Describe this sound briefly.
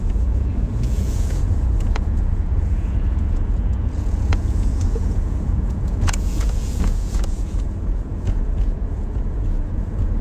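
A car driving at moderate speed along a street, heard from inside the cabin: a steady low rumble of engine and tyre noise. A few faint clicks and brief swells of hiss come and go.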